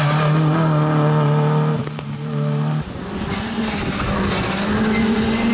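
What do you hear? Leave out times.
Rally cars racing flat out past the roadside in several quick cuts: engines held at high revs, the pitch jumping and sliding with gear changes.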